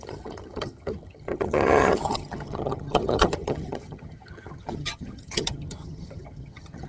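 Water lapping against a small aluminium boat's hull, with scattered knocks and clicks from gear in the boat and a brief louder rush of noise about one and a half seconds in.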